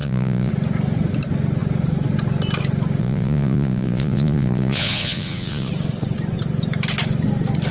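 A machine or power tool running with a steady low hum, with scattered light clicks and two short loud bursts of noise, one about five seconds in and one near the end.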